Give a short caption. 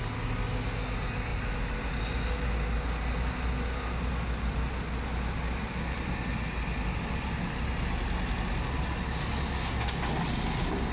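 Caterpillar crawler excavator's diesel engine running steadily under load as it digs and swings soil.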